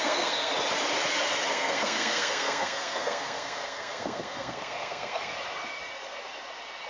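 ScotRail Class 380 electric multiple unit passing close by at speed without stopping: a loud, dense rush of wheel and rail noise that slowly fades over the second half.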